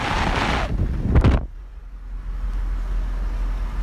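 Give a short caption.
Wind buffeting the microphone of a moving vehicle, over the rumble of its engine and tyres.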